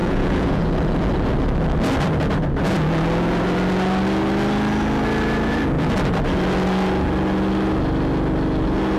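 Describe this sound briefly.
V8 Supercar's V8 engine heard from inside the cockpit, running loud at steady revs.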